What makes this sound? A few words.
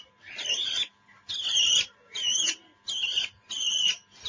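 budgerigar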